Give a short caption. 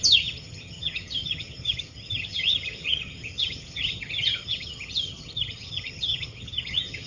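Birds chirping in quick runs of short, high notes.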